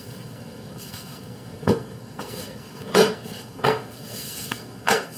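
Sharp clicks and knocks of an iPad being pressed into the hard plastic frame of a Clamcase keyboard case: four clicks over a few seconds, the loudest about three seconds in.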